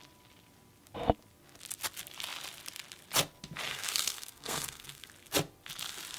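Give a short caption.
Microfloam slime being pressed and squished by hand, its tiny foam beads crunching and crackling, with several sharper pops and clicks spread through.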